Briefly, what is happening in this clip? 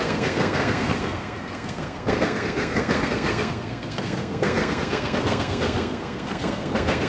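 Freight train of autorack cars rolling past close by: a steady rumble and rattle of steel wheels on rail, with repeated clicks.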